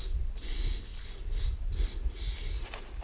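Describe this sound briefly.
Aerosol spray paint can hissing in a rapid series of short bursts as lettering is sprayed on.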